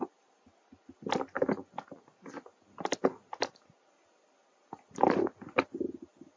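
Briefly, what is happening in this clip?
Baby macaque biting and chewing a small green fruit: scattered short crunching and mouth sounds.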